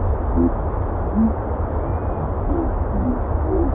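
Steady roar of a jet airliner's engines at takeoff power, with a deep rumble underneath and a few faint, short low tones over it.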